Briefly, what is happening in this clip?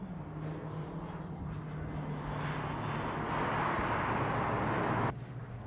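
BMW X6 M's twin-turbo V8 running at speed.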